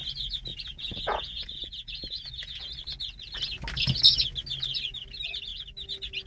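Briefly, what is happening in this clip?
A brood of about ten-day-old bantam Marans chicks peeping continuously in a dense chorus of short, high chirps. Scattered short taps sound now and then.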